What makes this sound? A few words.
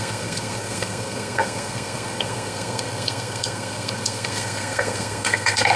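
plastic cup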